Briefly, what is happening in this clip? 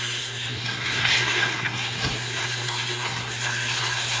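Motorized toy train's small motor and plastic gears running steadily with a fine clicking.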